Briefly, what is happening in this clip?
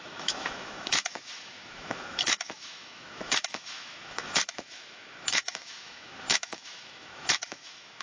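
Heckler & Koch MP5K in 9mm firing subsonic rounds through a dry Gemtech Multimount suppressor.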